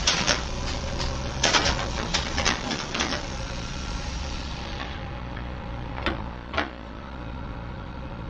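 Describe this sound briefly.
JCB 3DX backhoe loader's diesel engine running steadily while the backhoe digs.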